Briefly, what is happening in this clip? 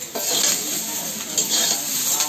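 A metal spatula stirring and scraping moringa (drumstick) leaves frying in a steel wok, with a light sizzle and several sharp clinks of the spatula against the pan.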